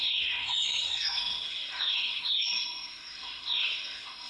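A bird chirping: short chirps that slide down in pitch, coming about every half second in loose pairs, over a faint steady tone.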